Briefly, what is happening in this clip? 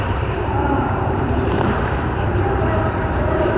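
Ice hockey play heard from the goal: a steady scrape and rumble of skates on the ice.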